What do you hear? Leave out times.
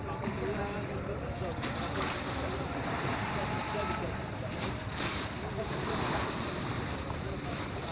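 Sea water of the Bosporus washing and splashing against the shoreline's edge in surges, over a steady rumble of wind on the microphone.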